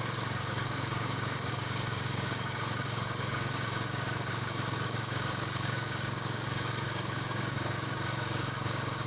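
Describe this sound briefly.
Motor-driven fish meat grinder running steadily with a constant engine-like drone while fish is fed through and pushed out as minced strands.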